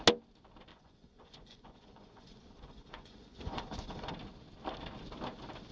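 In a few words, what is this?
debris impacts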